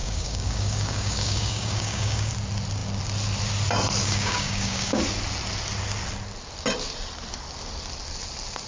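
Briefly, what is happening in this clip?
Diced braised beef with cilantro and shallots sizzling on a hot Cuisinart 360 XL flat-top griddle.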